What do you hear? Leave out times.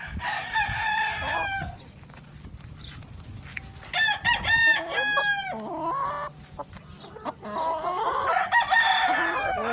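Gamefowl roosters crowing one after another, about a dozen crows in all, some overlapping.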